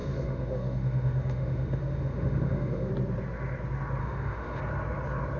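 Steady low rumble with a constant low hum, typical of distant traffic or an engine running some way off.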